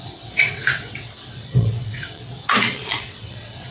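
An egg being broken into a glass mixing bowl of meatball mixture: a few sharp clicks of shell and fingers against the glass, with a duller knock in the middle and the loudest click near the end.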